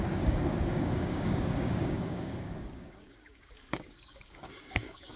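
A steady rushing hiss of outdoor noise that fades away about halfway through, leaving quiet creekside ambience with a couple of sharp clicks and a small bird chirping high near the end.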